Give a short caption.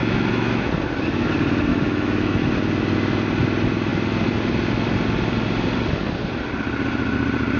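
Triumph Scrambler 1200 XC's 1200 cc parallel-twin engine under way, pulling up through the gears with the pitch rising in each gear and dropping at each shift.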